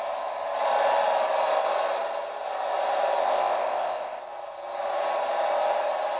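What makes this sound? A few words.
tractor engine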